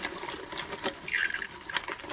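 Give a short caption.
Giant burrowing cockroaches crawling over dry gum leaves and substrate in a plastic tub: faint, irregular scratching and rustling.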